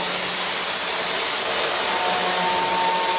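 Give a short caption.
DMG MORI CMX1100V vertical machining center high-speed milling a metal block with a Sandvik end mill in a hydraulic holder. There is a steady high hiss, and over it a cutting tone that keeps breaking off and coming back in short stretches as the cutter engages.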